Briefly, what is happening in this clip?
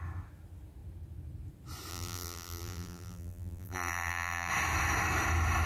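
A person's breath blown out close to the microphone.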